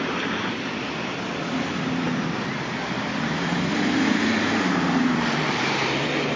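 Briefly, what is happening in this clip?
Electric tram running past close by.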